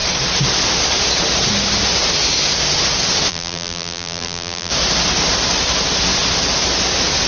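Steady hiss of the recording's background noise, with no speech. There are a few short faint low sounds right at the start and one near the end.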